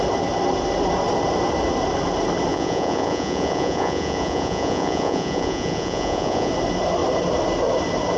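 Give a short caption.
Military jet engines running, a steady rush that swells slightly now and then.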